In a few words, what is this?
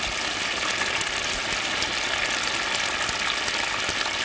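deep frying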